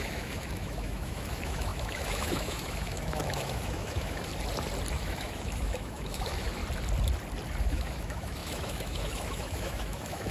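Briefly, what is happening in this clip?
Small waves lapping and trickling over a pebble shore, with wind buffeting the microphone.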